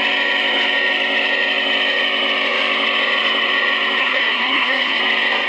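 Onboard sound system of an O-gauge model Norfolk & Western Class J steam locomotive blowing one long, steady multi-toned whistle, which cuts off sharply just before the end.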